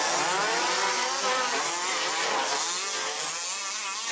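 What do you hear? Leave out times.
Several 1/5-scale RC off-road cars' small two-stroke petrol engines racing around the track together. Their overlapping buzzing whines keep rising and falling as the drivers throttle up and back off.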